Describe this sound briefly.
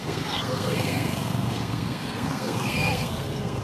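Street traffic.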